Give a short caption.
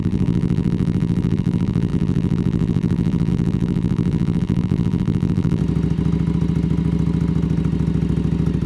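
1981 Yamaha XV750 Special's air-cooled V-twin idling steadily on its first run after a complete engine rebuild.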